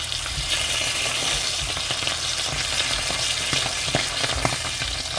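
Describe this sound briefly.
Bone-in steak sizzling hard in hot oil in a pan, a dense crackling hiss, with a few low knocks.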